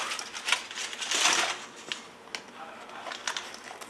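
Packing material rustling and crinkling as it is unwrapped by hand, with scattered small clicks. The rustling is loudest at the start and again about one and a half seconds in, then dies down to a few light taps.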